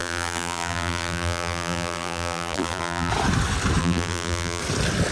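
Water pouring from an inlet pipe into a concrete trout-pond tank: a steady splashing hiss. A single sharp click comes about two and a half seconds in.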